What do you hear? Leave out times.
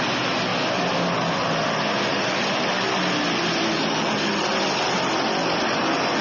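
Several pull-start racing minibikes' small engines running together on the track, a steady, loud, overlapping drone that wavers in pitch as the riders work the throttle, echoing in the arena hall.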